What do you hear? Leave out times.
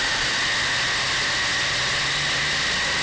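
Big-block Chevrolet V8 of a dirt modified race car running hard at racing speed, very loud and constant, picked up by an onboard camera in the car.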